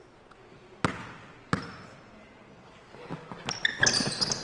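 A basketball bounced twice on a hardwood gym floor, each bounce echoing in the hall. Near the end come a flurry of sneaker squeaks and scuffs on the court.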